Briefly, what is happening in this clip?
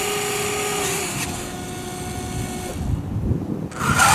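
Small electric gear motors of a radio-controlled toy wheel loader whining in steady pitched tones as the lift arm and bucket move.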